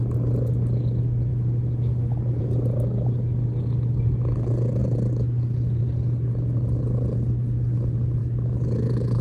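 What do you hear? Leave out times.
White cat purring loudly and steadily while its chin and neck are scratched.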